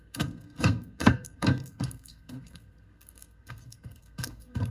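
White plastic spatula pressing and spreading mashed tofu paste over a plate lined with baking paper: a run of soft taps and scrapes, about five in the first two seconds, fewer in the middle, picking up again near the end.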